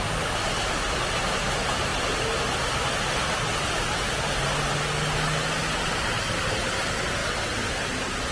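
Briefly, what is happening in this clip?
Steady rush of a shallow river running over rocks, mixed with a low, steady drone of road traffic.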